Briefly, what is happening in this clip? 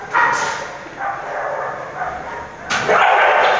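Dogs barking and yipping over and over.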